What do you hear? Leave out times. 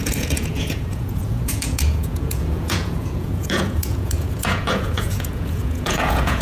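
Irregular small clicks and taps as wooden robotic-arm kit pieces, small screws and nuts are handled and fitted together on a tabletop, with a few brief rubbing sounds between them.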